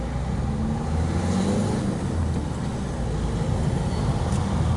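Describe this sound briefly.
Car engine and tyre noise heard from inside the cabin.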